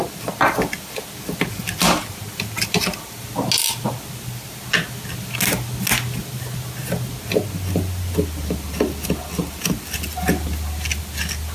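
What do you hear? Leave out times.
Irregular small clicks and knocks of a screwdriver and fingers working on a plastic alarm-panel case and its circuit board while the screws are taken out.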